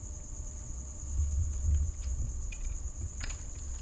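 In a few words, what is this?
cricket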